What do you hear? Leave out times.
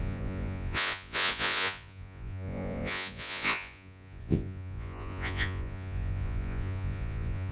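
Compressed-air blow gun blasting short hisses of air through a small-engine carburetor to clear its jet and fuel passages.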